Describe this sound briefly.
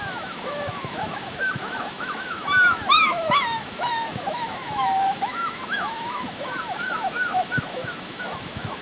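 Puppies whining and whimpering, faint short calls that rise and fall in pitch, coming in little clusters of several at a time.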